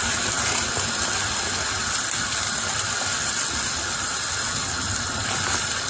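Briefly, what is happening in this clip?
Water at a rolling boil in a large stainless-steel pot, a steady bubbling hiss.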